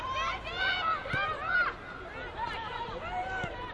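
Several voices calling out and chattering over one another above a low stadium crowd rumble, with two dull thuds, about a second in and near the end.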